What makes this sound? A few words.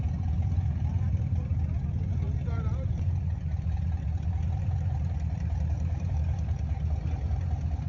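car engine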